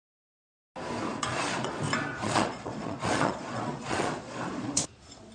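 A run of rough scraping strokes of steel rubbing on rusty steel, starting about half a second in and ending with a sharp click.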